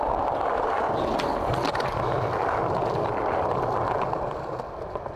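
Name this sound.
skateboard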